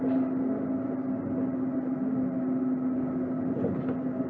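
Tama Toshi Monorail 1000 series car heard from inside: a steady hum from the train's motors and running gear, holding one even pitch with no rise or fall.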